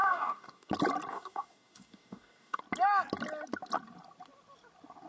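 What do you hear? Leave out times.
A freediver's voice squealing underwater, heard through the water.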